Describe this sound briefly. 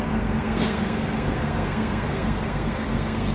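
Endeavour diesel railcar's underfloor engine idling.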